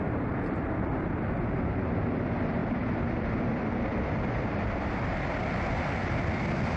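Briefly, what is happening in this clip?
Jet engine noise from a B-1B bomber's four turbofans as it moves along the runway.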